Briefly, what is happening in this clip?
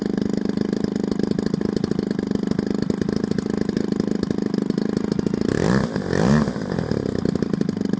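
The Big Hots RC plane's 55cc gas engine runs steadily at a low throttle setting, with several short throttle blips.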